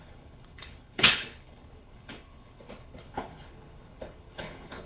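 Scattered light clicks and knocks of small objects being handled and moved about, with one sharper clack a little under one and a half seconds in.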